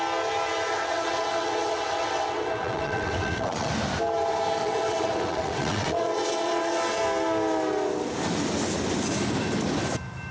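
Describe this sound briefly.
Approaching diesel freight locomotive sounding its multi-note air horn in a series of long blasts and one short one.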